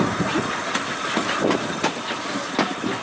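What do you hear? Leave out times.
Steam-hauled carriages running along.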